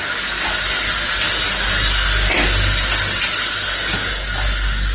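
Steady hiss of running water, with one sharp knock about two seconds in and a lighter tick a second later.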